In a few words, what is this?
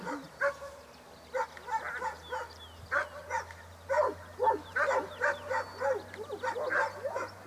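dog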